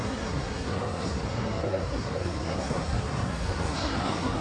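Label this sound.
city ambience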